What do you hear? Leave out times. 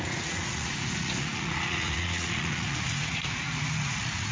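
Motor vehicle traffic on a road, a steady low engine rumble.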